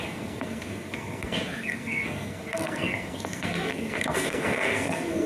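Birds chirping in the surrounding trees: scattered short, rising and falling chirps over outdoor background noise. Several sharp clicks are heard, with a loud one a little under four seconds in.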